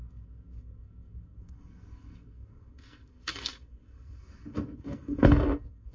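Light handling rustle of fishing line and tackle, then a sharp knock and a cluster of clunks as a metal disc sinker on its line is set down on a hard tabletop, the loudest about five seconds in.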